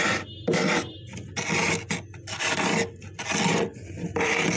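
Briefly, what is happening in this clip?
Thick, powdery freezer frost being scraped by hand with a small tool.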